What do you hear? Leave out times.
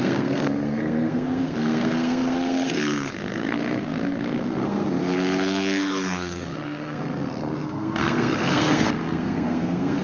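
Supermoto motorcycle engines racing past, more than one at once, repeatedly revving up through the gears and dropping off for the corners.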